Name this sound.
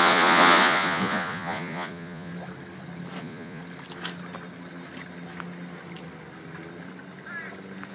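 dog splash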